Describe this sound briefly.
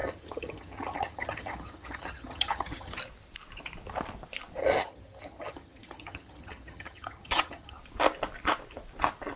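Close-miked chewing of a mouthful of cheesy carbonara buldak fried rice: many quick, irregular mouth clicks and smacks.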